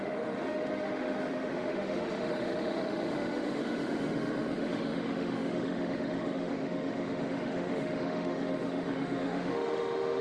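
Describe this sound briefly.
Radio-controlled model trucks and a model tractor running, their engine sound modules giving a steady engine-like drone over the chatter of a crowded exhibition hall.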